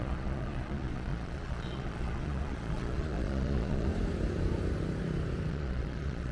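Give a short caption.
Street traffic ambience: a steady rumble of motor traffic going by, with faint voices.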